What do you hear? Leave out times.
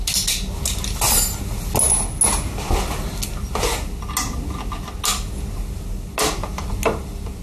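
Wrench work on the stabiliser link bolts: scattered metal clicks and short runs of ratchet clicking.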